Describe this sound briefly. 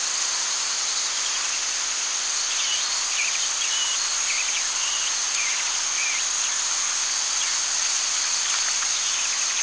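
Campfire-side night ambience.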